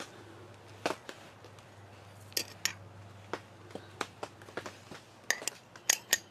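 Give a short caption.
Gloved hands handling morel spawn containers, with scattered crinkles and sharp clicks.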